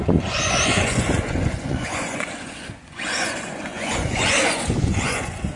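Redcat Shredder XT RC truck speeding and sliding on loose dirt, its motor and tyres surging in several bursts of throttle with a rasping, hissy sound. Wind rumble on the microphone lies underneath.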